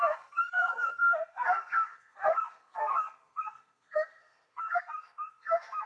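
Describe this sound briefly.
Hunting hounds giving tongue on a hare's scent.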